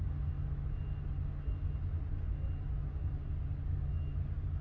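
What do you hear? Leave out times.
Petrol-station fuel dispenser running as it pumps gasoline into a car's tank, a steady low hum.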